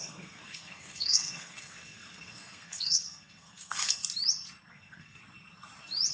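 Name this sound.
bird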